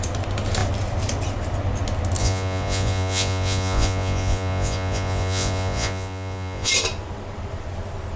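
Kitchen knife slicing through crispy pork belly on a wooden cutting board: a run of irregular crackling crunches as the blade breaks the crisp skin and knocks on the board. About six and a half seconds in comes a single sharp clatter, the loudest sound.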